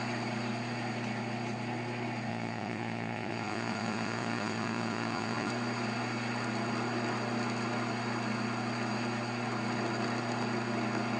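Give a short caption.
South Bend 1307 lathe running slowed down with a steady hum and several steady tones from its drive while a carbide parting tool is hand-fed into the spinning work.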